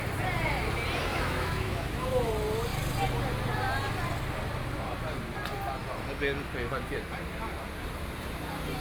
Gongyuan Rd., Luodong Township - traditional market
Walking in different neighborhoods, Walking through the traditional market, Traffic Sound
Sony PCM D50+ Soundman OKM II
27 July 2014, 10:45